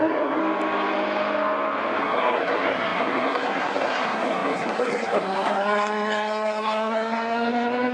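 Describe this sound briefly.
BMW M1 Procar's M88/1 straight-six racing engine at full throttle as the cars pass on track, its pitch climbing under acceleration and dropping at each gear change, several times over.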